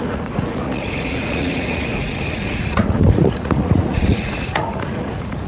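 Mountain bike rear freehub buzzing while coasting, starting and stopping twice as the rider stops and resumes pedalling. Underneath are steady rumble from tyres and wind, and a few low thumps as the bike rolls over bumps on the dirt trail.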